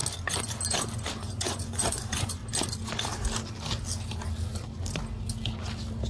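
Dry, lumpy soil being scraped and crumbled by hand around the stems of taro plants while earthing them up: an irregular run of gritty scrapes and crunches, several a second, with one sharper click about two-thirds of the way through.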